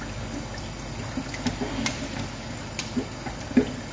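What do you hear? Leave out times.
Tap water running steadily over fish being cleaned in a steel sink, with irregular sharp snips and clicks of kitchen scissors cutting into the fish.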